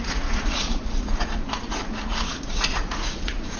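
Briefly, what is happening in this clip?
A metal spoon scraping in short repeated strokes against a stainless steel plate as it pries set pieces of coconut barfi loose.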